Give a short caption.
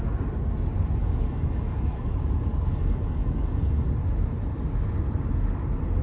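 Steady low rumble of road and engine noise inside a moving car's cabin.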